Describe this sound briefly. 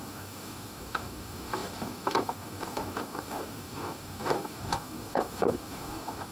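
Home theater unit's casing being handled and its top cover lifted off: scattered clicks and light knocks.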